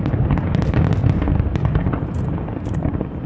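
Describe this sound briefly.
Fireworks display: a dense, continuous barrage of bangs over a steady low rumble.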